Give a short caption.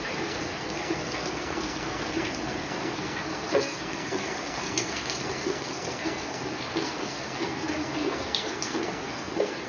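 Steady rain with water dripping from a leaking ceiling into a plastic basin.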